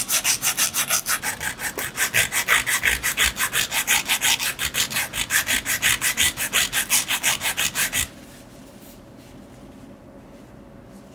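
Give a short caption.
Sandpaper rubbed against a steel pincer jaw by hand, in quick, even back-and-forth strokes.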